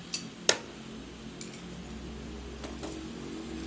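Pliers working on an E3D V6 hotend's metal heater block and throat as the throat is tightened: a few sharp metallic clicks, the loudest under a second in, over a steady low hum.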